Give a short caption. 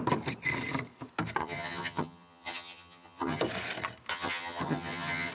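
Thick freezer frost and ice being chipped and scraped away with a hand tool.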